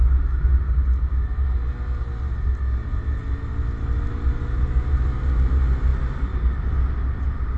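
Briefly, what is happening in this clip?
A motorcycle on the move: heavy wind rumble on the microphone with the engine running underneath, its note gliding up a few times as the bike picks up speed.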